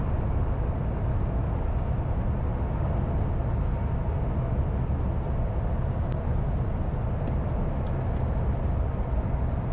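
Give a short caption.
2020 MAN TGX truck's diesel engine running at a steady cruise with steady road and tyre noise, a deep rumble that holds level without change.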